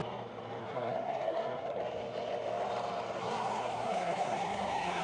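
Racing catamaran powerboat's engine running flat out as the boat speeds past, a steady drone that wavers and rises slightly in pitch midway.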